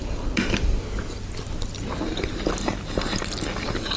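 Close-miked chewing of beshbarmak, soft boiled noodle sheets and beef, with small wet mouth clicks.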